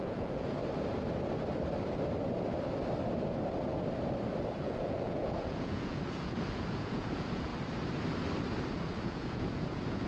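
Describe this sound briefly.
Steady road noise from a vehicle driving at speed on concrete pavement: tyre noise mixed with wind rushing over the microphone.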